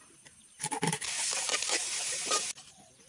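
A kitchen knife chopping skinned snake meat on a wooden chopping board: a sharp chop at the start and a quick run of chops about half a second in. Then about a second and a half of steady hiss with crackles that stops abruptly, and a few faint clicks near the end.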